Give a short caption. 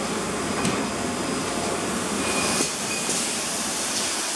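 Sparkling-wine disgorging and corking line running with a steady machine hiss.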